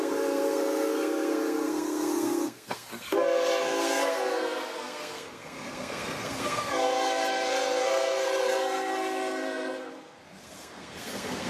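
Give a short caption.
Edited run of train sound clips with abrupt cuts between them. It opens with a locomotive working hard.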